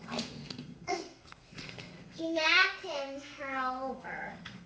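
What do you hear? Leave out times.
A young child's voice making wordless sounds and babble, some drawn out with the pitch sliding up and down.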